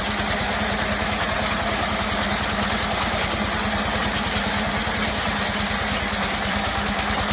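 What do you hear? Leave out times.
Small tractor's engine running steadily as it drives a front-mounted reaper through standing crop.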